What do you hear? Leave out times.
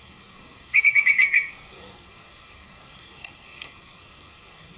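Yellow-vented bulbul (trucukan) calling.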